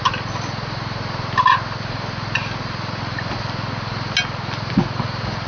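Dishes and utensils clinking and clicking a handful of times, the loudest clink about one and a half seconds in, over a steady low hum.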